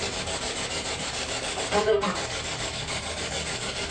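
Spirit box in SB7 mode sweeping through radio stations: a steady, choppy hiss of static pulsing several times a second, with a brief snatch of broadcast sound about two seconds in.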